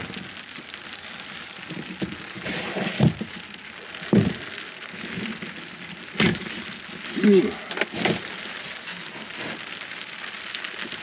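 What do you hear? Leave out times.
Steady rain on a pickup truck's camper shell, heard from inside. About ten scattered knocks and clatters come over it as a Jetboil stove and a gas canister are unpacked and set down.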